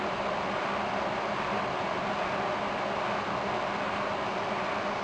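Sun Fire server running, its cooling fans and spinning fibre channel drives giving a steady whooshing noise with a faint low hum.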